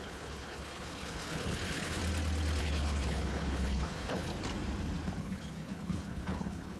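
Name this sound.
car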